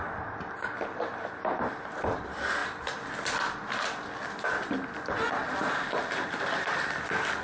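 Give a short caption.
Trading cards and their foil packs being handled and sorted by hand on a glass tabletop.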